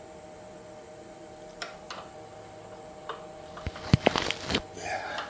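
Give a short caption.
Light clicks and knocks at the CNC router's mount as its tilt is adjusted by hand during tramming: a few faint single clicks.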